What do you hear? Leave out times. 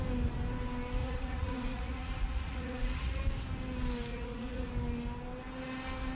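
Claas Jaguar 940 self-propelled forage harvester running under load as it chops grass.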